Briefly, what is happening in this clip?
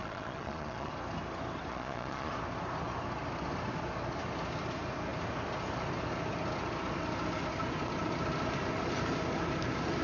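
Class 08 diesel shunter's engine running as it approaches hauling carriages, a steady drone growing louder.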